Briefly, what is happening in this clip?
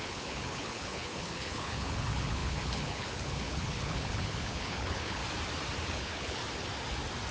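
Very heavy rain pouring onto wet stone paving, a dense, steady hiss of splashing drops.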